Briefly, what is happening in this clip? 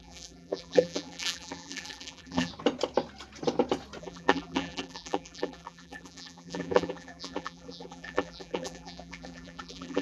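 Knocks, clatter and scraping as buckets of latex primer are handled and poured. A chicken in the background gives three short calls.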